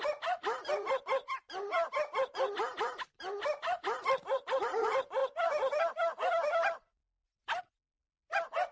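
A dog barking in fast runs of short barks, about four or five a second. The barks stop about seven seconds in, one single bark follows, and the runs start again near the end.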